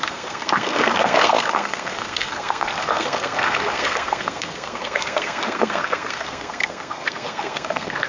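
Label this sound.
canoe paddles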